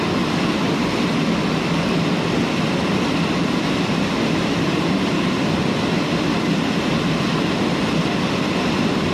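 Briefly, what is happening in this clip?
Scanmaskin 32 World Series electric concrete floor grinder running and grinding off a concrete overlay.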